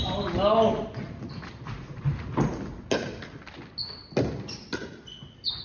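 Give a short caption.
Pickleball rally: paddles striking a hard plastic pickleball in quick, irregular exchanges, with the ball bouncing on a hardwood gym floor. The hits echo in the large gym.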